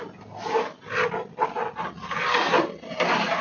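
A utensil scraping and stirring through thick maja blanca pudding in a metal pot, in repeated strokes about two a second. The cornstarch mixture is starting to thicken as it cooks.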